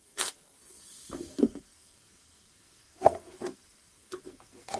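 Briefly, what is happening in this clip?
Scattered short knocks and rubbing sounds, about a dozen at irregular intervals.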